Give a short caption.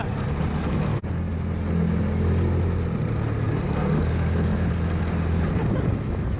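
Hammerhead GTS 150 go-kart's single-cylinder engine running under throttle at speed, its pitch shifting up and down as the throttle changes, heard from the driver's seat.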